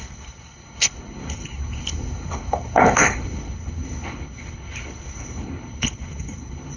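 Wooden drawknife handles being handled and turned over in the hands, with light rubbing and small clicks and a sharp double knock about two and a half seconds in.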